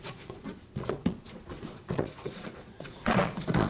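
Soft rustling and light clicks as plastic-coated mesh fabric and a PVC pipe frame are handled on a wooden workbench, then a few loud, sharp knocks about three seconds in.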